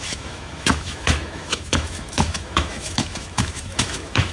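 A Samoyed puppy's claws clicking and tapping on a ceramic tile floor as it scampers about, in irregular sharp clicks, about two to three a second.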